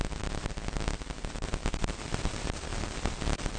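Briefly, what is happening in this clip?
Loud, steady static-like hiss over the sound of a badminton hall.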